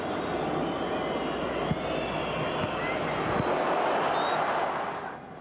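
Stadium crowd noise swelling as a chance goes in on the goalkeeper, loudest about three and a half to four and a half seconds in and then fading, with a few scattered whistles and a couple of dull thumps.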